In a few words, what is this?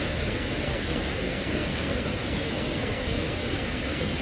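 rushing noise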